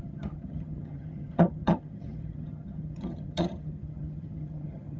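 A few short sharp knocks over a low steady room hum: two close together about one and a half seconds in, then a softer pair about two seconds later.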